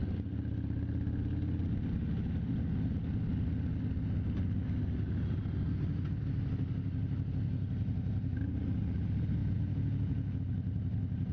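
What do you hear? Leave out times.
Harley-Davidson V-twin motorcycle engine running while riding, its pitch drifting gently up and down with the throttle.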